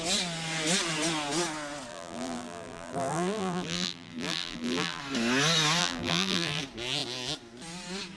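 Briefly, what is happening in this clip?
Several children's dirt bikes run on a dirt track, their small engines revving up and down as the riders open and close the throttle and shift. They are louder while near.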